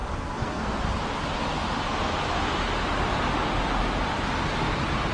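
Car tyres hissing on a wet road as traffic drives past, swelling through the middle as a car passes close by.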